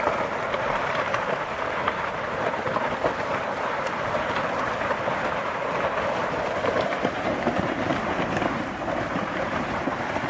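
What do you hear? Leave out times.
Flexible plastic rescue litter dragged over a gravel road.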